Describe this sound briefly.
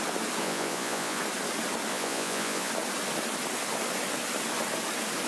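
An architectural waterfall: many thin streams of water falling from a building's overhang and splashing into a shallow pool below, making a steady, even hiss.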